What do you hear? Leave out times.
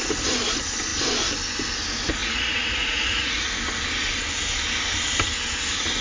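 A dust-collection vacuum hooked to a Kreg pocket-hole jig runs as a steady hiss. A cordless drill bores pocket holes now and then, with a few sharp clicks.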